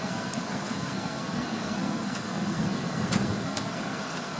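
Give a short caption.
Distant thunder rolling.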